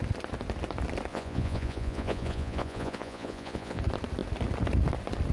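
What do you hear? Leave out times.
Steady heavy rain.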